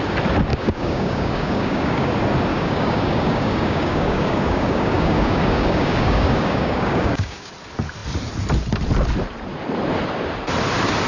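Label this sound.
river rapids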